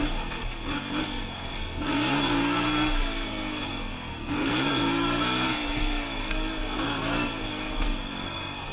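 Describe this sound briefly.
Kawasaki KLX125 dirt bike's single-cylinder four-stroke engine revving up and down again and again as it is ridden, the pitch climbing and dropping with each twist of the throttle and change of gear, over a low rumble of wind.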